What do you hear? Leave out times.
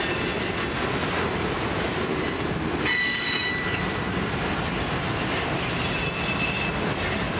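Loaded autorack freight cars rolling past at close range: a steady rumble and clatter of wheels on rail.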